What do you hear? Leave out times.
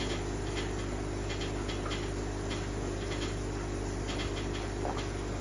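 Steady low hum with faint, irregular ticks scattered over it.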